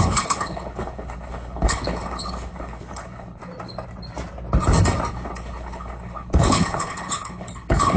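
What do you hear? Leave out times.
Fists punching a double-end bag in bursts.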